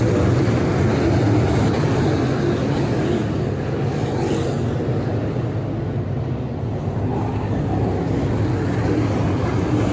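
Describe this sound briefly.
A pack of dirt late model race cars running hard around a dirt oval, the V8 engines' drone swelling as the field comes by and easing as it goes down the far side, several times over.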